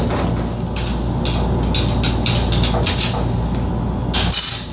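Hatching eggs clicking against each other and against the incubator's egg-turning tray as they are set in by hand: a string of light, irregular clicks. A louder scrape comes about four and a half seconds in.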